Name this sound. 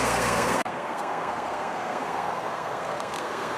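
diesel engine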